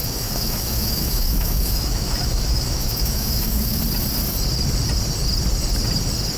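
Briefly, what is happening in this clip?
Crickets chirping steadily in a fast, pulsing trill, over a low rumbling noise.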